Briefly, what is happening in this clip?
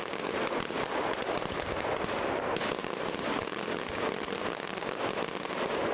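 Aerial fireworks display: a dense, unbroken stream of bangs and crackles, many shells bursting in quick succession with no pauses.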